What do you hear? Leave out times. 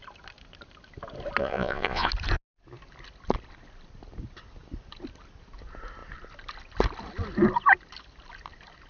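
Sea water sloshing and splashing against a small boat's hull at the waterline, with a few light knocks as a fishing net is hauled in by hand.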